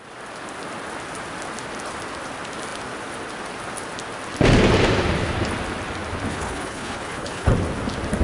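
Steady rain falling, with a sudden thunderclap about four and a half seconds in that rumbles away slowly, and a second, sharper crack of thunder near the end.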